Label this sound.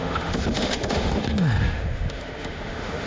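cooler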